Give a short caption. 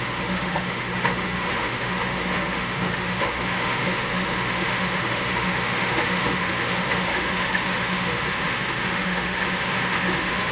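Saltwater aquarium's pump and circulating water running steadily: an even rush of moving water over a constant low hum.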